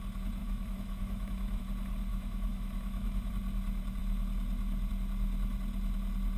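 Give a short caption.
Robin DR400 light aircraft's piston engine and propeller running steadily at low taxi power, heard from inside the cockpit.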